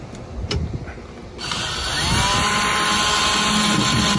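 Cordless drill with a nut-driver bit driving a screw into a metal shutter crossbar. The motor starts about a third of the way in, its whine rising and then holding steady, and it keeps running to the end.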